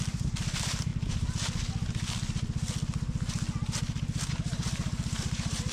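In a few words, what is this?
footsteps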